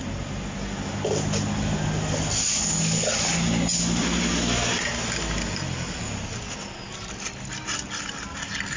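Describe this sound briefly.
Light clinking and clattering of drink-making utensils, cups and ice over a steady low hum.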